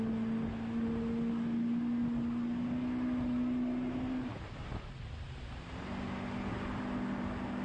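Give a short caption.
Speedboat engine running at high speed over rushing water and spray, a steady strong note.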